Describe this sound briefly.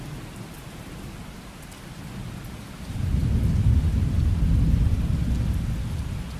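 Steady rain falling, with three low rolls of thunder.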